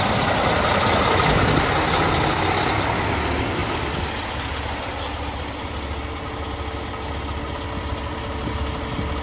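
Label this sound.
truck engine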